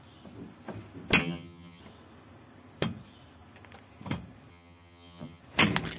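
Sharp metallic clanks and clicks of a spanner on the propeller shaft's flange bolts, the bolts being undone: four loud knocks a second or so apart with smaller clicks between, the loudest near the end.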